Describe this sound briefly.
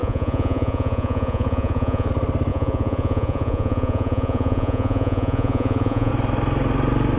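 Kawasaki KLR650's single-cylinder engine running as the motorcycle rolls slowly along a street, with a steady pulsing beat.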